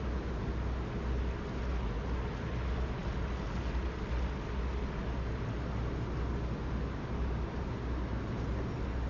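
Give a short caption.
Steady rushing noise of a large gas stove burner under a big pot of chicken boiling hard, with a low fluttering rumble.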